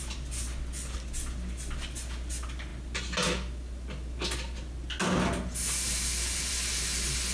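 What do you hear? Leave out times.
Clunks, clicks and knocks of a spray bottle and kitchen items being handled while a water and dish-detergent mixture is made.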